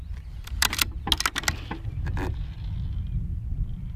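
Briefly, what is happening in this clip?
Wind buffeting the microphone with a steady low rumble.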